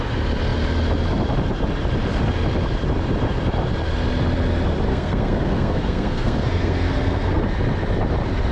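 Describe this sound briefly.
Motorcycle engine running under way, its note shifting a little, with wind buffeting the microphone throughout.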